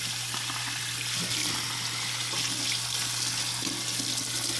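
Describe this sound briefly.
Water from a kitchen faucet's pull-down sprayer running steadily into glass propagation vessels in a stainless steel sink, splashing over the cuttings as the vessels fill.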